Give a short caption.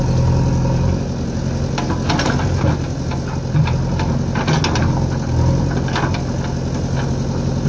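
Diesel engines of a JCB 3DX backhoe loader and a tractor running steadily.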